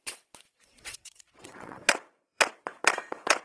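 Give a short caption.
Semi-automatic pistol firing rapid strings of shots, many in quick pairs, with brief pauses between strings.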